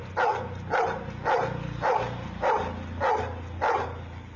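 Golden retriever barking a string of single barks at an even pace, a little under two a second, counting out the number ten on command.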